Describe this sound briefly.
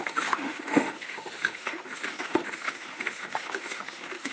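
A spoon stirring sugar into hot water in a plastic bucket, scraping and knocking against the sides and bottom with many irregular clicks over swishing water, as the sugar dissolves.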